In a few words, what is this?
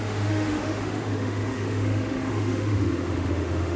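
machine hum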